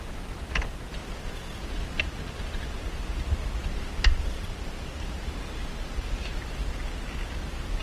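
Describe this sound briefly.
A few sharp metallic clicks and taps.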